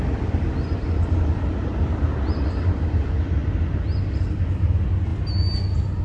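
Union Pacific manifest freight train rolling by in the distance: a steady low rumble of its cars on the rails.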